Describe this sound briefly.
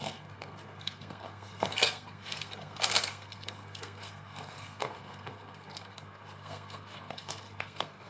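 Cardboard and packing tape being torn and crumpled by hand while unwrapping a parcel: irregular rustling with sharp rips and knocks scattered throughout, several of them loud. A faint steady hum runs underneath.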